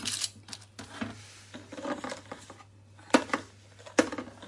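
Fish fillets being handled on a foil-lined metal baking tray: aluminium foil crinkling and light clatters, with two sharp knocks against the tray about three and four seconds in. A low steady hum runs underneath.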